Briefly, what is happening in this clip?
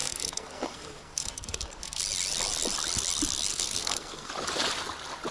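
Shallow creek water running over a gravel and stone bed, with splashing as a hooked steelhead is brought in and netted in the shallows.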